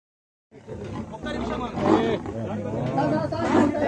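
After a brief silence, a leopard growling in a cage, with men's voices talking around it.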